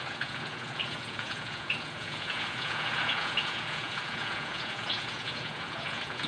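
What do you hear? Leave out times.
Dynamite lumpia (chili-and-cheese spring rolls) deep-frying in hot oil in a frying pan.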